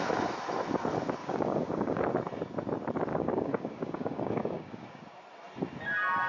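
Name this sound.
passing train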